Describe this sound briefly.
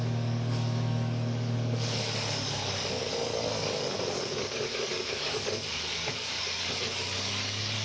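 Drum-type wood crusher driven by an electric motor, running with a steady hum.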